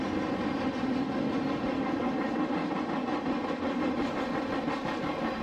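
Intermodal freight train of trailers on flatcars rolling past at speed: a steady rumble of steel wheels on the rails, with faint, rapidly repeated clicks.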